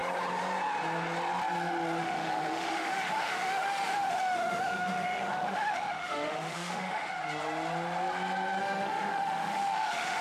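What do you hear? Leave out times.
A car drifting in circles with its tyres squealing without a break.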